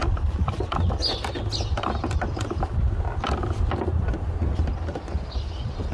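Hands working a cable along a boat's gunwale: irregular knocks, clicks and rustles as the cable is pulled and pressed against the rail, over a low steady rumble.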